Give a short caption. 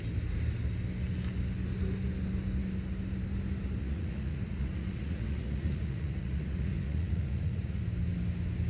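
Low, steady rumble of a freight train rolling past.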